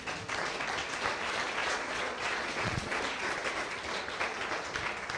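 Audience applauding, the clapping building about half a second in and fading away near the end.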